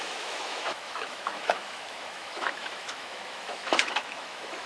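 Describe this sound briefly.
Small waves slapping and splashing against the hull of a small boat, irregular sharp slaps over a steady wash of water and wind.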